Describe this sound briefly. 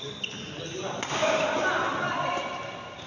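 Badminton rally: repeated sharp racket strikes on the shuttlecock, with short high squeaks of court shoes on the mat between them.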